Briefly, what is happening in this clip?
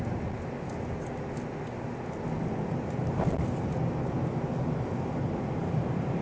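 Steady road and engine noise heard inside the cabin of a car driving at highway speed.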